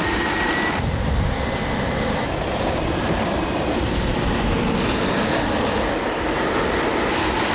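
Ownboard electric skateboard rolling fast on asphalt: steady wheel and road rumble, which jumps in character several times as the shots change.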